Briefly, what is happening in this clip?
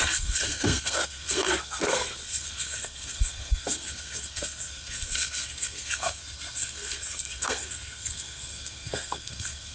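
Damp cloth wiping the rims of glass canning jars filled with corn, with scattered faint taps and clinks against the glass.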